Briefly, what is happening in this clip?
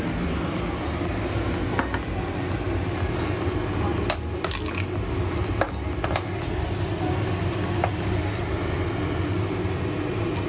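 A steady low hum, with a handful of sharp clinks and knocks from a porcelain bowl and containers being handled on a countertop.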